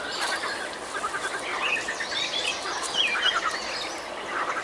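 Songbirds chirping and trilling: many short calls, some in quick runs, overlapping over a steady outdoor hiss.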